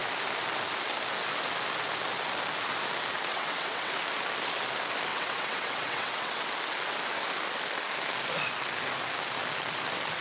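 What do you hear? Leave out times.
Very heavy thunderstorm rain pouring down steadily onto the camper's awning and a pop-up canopy, a loud, even rush of water.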